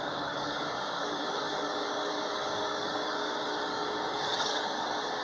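Steady road and engine noise heard from inside a moving vehicle, a constant hum and hiss with faint tones that shift slightly, and a brief rattle about four and a half seconds in.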